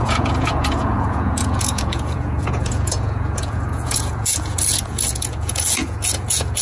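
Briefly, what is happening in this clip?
Hand ratchet clicking and metal tools clinking as bolts are tightened down.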